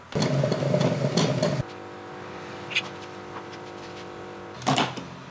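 Lavazza Deséa capsule coffee machine brewing into its milk jug: a loud rough mechanical noise for about a second and a half, then a steady pump hum for about three seconds, then a sharp clatter near the end.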